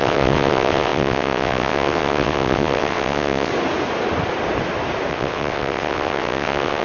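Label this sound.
ocean surf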